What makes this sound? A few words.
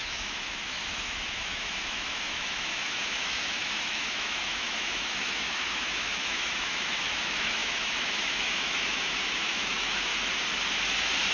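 fountain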